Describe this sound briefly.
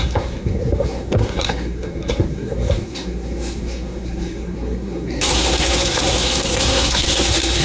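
A quesadilla sizzling in an electric quesadilla maker.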